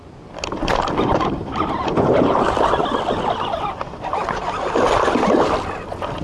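Hooked smallmouth bass thrashing and splashing at the surface beside a small boat while it is played in on the line, with two sharp knocks about half a second in.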